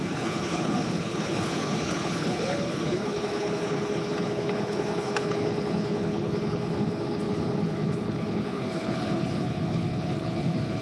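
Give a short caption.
Steady roar of a Boeing 777-300ER's GE90-115B engines and airflow, heard from inside the cabin while the jet climbs through cloud, with several steady whining tones above the roar.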